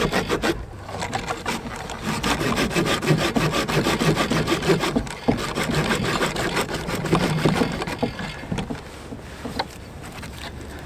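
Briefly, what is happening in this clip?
Hand-held camp saw cutting through a dead branch.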